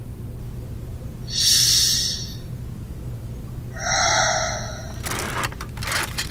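A woman's tense breathing: two heavy breaths, about two seconds apart. Then, about five seconds in, a brief rustling clatter of clothes and hangers as a long club is jabbed into a closet.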